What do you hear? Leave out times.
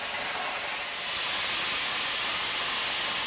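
Air carbon arc gouging torch: a steady hiss of compressed air.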